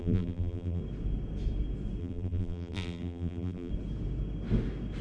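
Steady low rumble of room noise with a few faint clicks, the sharpest about two and a half seconds in, as a light switch is flicked off.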